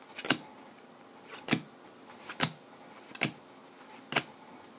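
2014 Bowman Chrome football trading cards being flipped through by hand one at a time, each card giving a short, crisp snap, about one a second.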